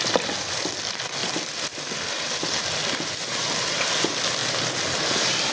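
Chicken pieces sizzling in hot ghee in a pot as a wooden spoon stirs them through freshly added ginger-garlic paste, with scattered knocks and scrapes of the spoon against the pot. The sizzle eases a little near the end.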